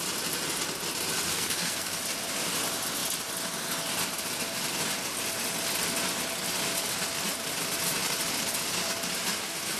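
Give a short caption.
A plastic-flake colour sorting machine running, with shredded plastic flakes pouring down its vibrating feeder chute in a steady, dense rattling hiss over a faint machine hum.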